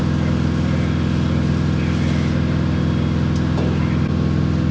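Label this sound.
fire truck engine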